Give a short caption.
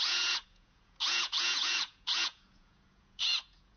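Bosch GDR 18V-200 C cordless impact driver's brushless motor whining in about ten short no-load trigger pulls.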